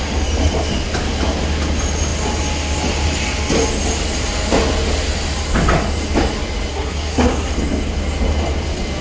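Passenger coaches of a departing express rolling slowly past, a steady low rumble with wheels knocking over rail joints every second or so.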